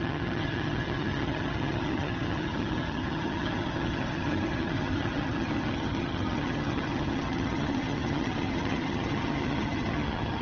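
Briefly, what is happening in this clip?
T-72M4CZ tank's Perkins CV-12 V12 diesel starting.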